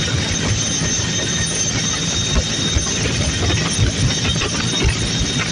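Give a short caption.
Helicopter engine and rotor noise heard from on board: a loud, steady rush with a thin high whine over it.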